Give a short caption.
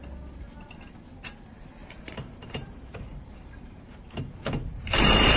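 A few light knocks and clicks as the socket goes onto a wheel lug nut.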